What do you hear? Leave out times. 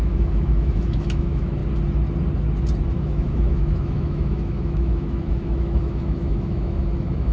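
Inside the cabin of a taxiing Airbus A319: the jet engines running at low power and the wheels rumbling on the taxiway, a steady deep rumble with a constant hum.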